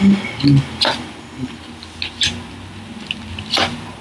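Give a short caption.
Tarot cards being shuffled and laid out by hand: irregular crisp snaps and flicks of card stock, some sharper than others.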